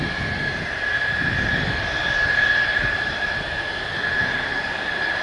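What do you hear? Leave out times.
Mitsubishi F-2's F110 turbofan.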